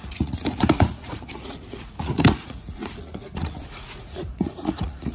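Irregular knocks, taps and rustles of a cardboard box and its packaging being handled and opened, with a sharper knock about a second in and another about two and a half seconds in.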